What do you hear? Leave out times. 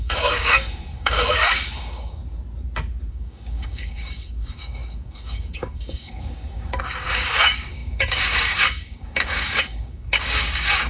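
Hand file being drawn along the edges of aluminium sheet-metal parts to deburr them and smooth out nicks.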